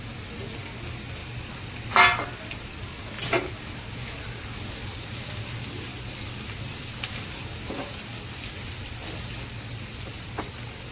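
Sliced bitter gourd (karela) frying in hot oil in a pan: a steady sizzle. A spoon stirs and clatters against the pan twice, about two and three and a half seconds in.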